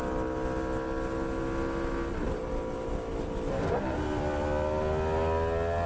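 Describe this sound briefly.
Aprilia Tuono V4 Factory's 1100 cc V4 engine through an SC Project S1 exhaust with no catalytic converter, heard under hard riding from inside the rider's helmet. The engine note repeatedly climbs in pitch under acceleration and drops back, with a dense low rumble underneath.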